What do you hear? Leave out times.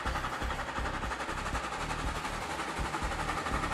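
Model railway trains running along the layout's track.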